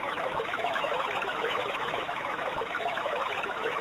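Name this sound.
water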